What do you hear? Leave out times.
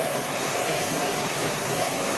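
Corn mill running steadily while grinding maize into grits, a constant machine drone with a steady hum.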